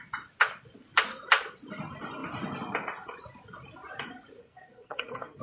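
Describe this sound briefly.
Tin can being opened with a small hand-held opener.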